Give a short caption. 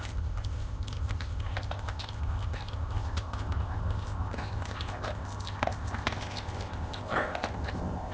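A wolfdog crunching hard sugar-coated Jordan almonds, with irregular sharp cracks as its teeth break the shells.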